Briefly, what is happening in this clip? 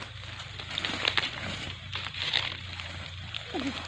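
Footsteps moving through dry leaf litter and undergrowth.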